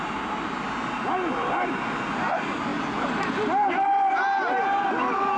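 Men's shouted calls from the football field: pre-snap signals and cadence at the line of scrimmage, with several longer held shouts as the play gets under way. A steady hiss of field noise lies underneath.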